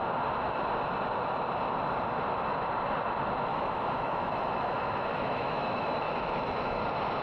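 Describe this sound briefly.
F-22 Raptor's twin Pratt & Whitney F119 turbofan engines.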